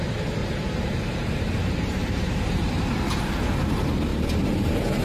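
Road traffic: a car's engine and tyre noise grow steadily louder as it approaches.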